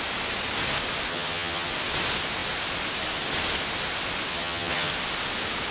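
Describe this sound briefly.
Loud, steady static hiss filling the recording.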